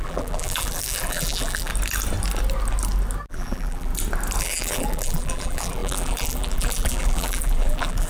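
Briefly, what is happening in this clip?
Close-miked eating sounds: a person biting and chewing mouthfuls of biryani eaten by hand, a dense uneven run of wet smacks and small clicks.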